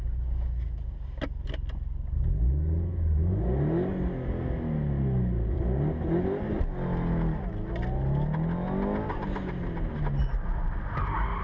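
Tuned, turbocharged Subaru Legacy B4 (BE5) flat-four engine heard from inside the cabin: running steadily at first, then from about two and a half seconds in revving up and down again and again as the car is driven hard. A couple of sharp clicks come early on, before the revving starts.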